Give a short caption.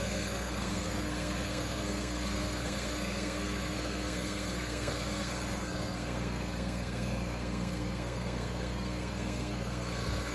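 Massey Ferguson 165 tractor engine running steadily while mowing hay, a constant drone with an even hiss over it.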